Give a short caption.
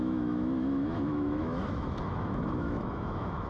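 KTM 300 two-stroke enduro motorcycle engine revving up and down with the throttle while riding.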